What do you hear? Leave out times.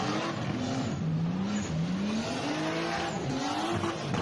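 A car's engine revving hard during a burnout, its pitch climbing and dropping again and again over the squeal of spinning tyres.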